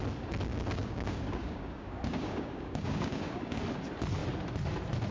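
Fireworks display in full barrage: many rapid, sharp cracks from bursting shells over a continuous low rumble.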